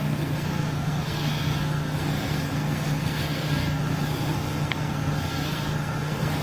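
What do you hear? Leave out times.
Steady low hum of a building's ventilation system.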